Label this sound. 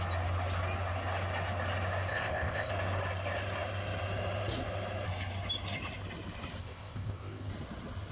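diesel engine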